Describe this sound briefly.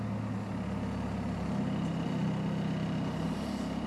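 Backhoe loader's diesel engine idling steadily.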